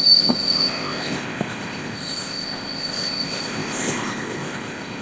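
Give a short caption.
Railway wagons rolling past with a steady rumble.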